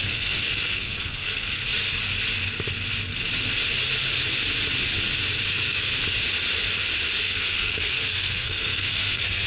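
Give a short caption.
Steady rush of wind and tyre noise from a car driving at cruising speed, picked up by a camera mounted outside on the car, over a low engine drone.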